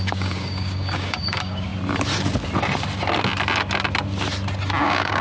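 Plastic dash trim being worked loose by hand: irregular sharp clicks and short scrapes, with a louder scrape about five seconds in, over a steady low hum.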